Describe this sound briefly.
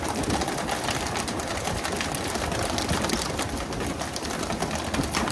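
Fishing boat's engine running steadily under a constant rush of noise, with no pauses or changes.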